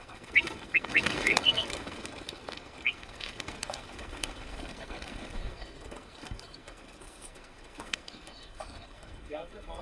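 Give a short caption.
Pigeons cooing.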